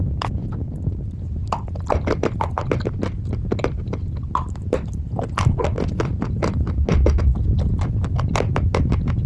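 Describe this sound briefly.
Someone biting and chewing white chalk spread with clay paste: many dry, sharp crunches coming in clusters, with softer mouth sounds between them.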